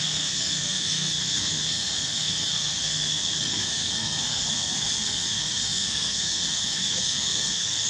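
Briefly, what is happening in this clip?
A loud, steady hiss with a low hum underneath, unchanging throughout.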